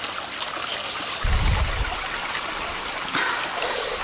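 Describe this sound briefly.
Shallow stream running and trickling over rocks in a steady wash.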